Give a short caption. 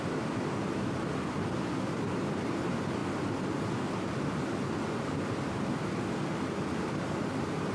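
Fast-flowing mountain river running over rocks: a steady, unbroken rush of white water.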